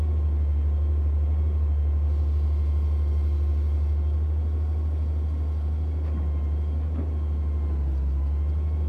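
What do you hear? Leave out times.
Daewoo excavator's diesel engine running steadily with a deep hum.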